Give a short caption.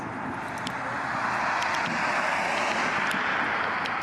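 A vehicle passing by.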